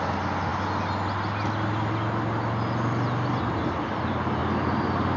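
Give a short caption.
Open-country ambience: a steady low hum and a wide airy hiss.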